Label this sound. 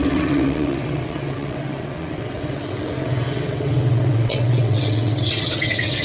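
wok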